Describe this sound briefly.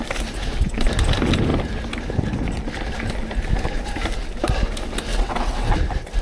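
Mountain bike rolling fast down a dirt singletrack covered in dry leaves: tyres crunching over the ground, and the bike rattling and knocking irregularly over bumps, under a steady rumble of wind on the microphone.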